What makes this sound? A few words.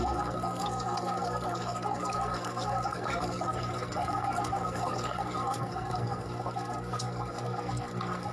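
aquarium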